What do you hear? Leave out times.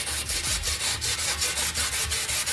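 Fine-tooth hand saw cutting through a white moulding strip in quick, even back-and-forth strokes, with a few brief pauses between runs of strokes.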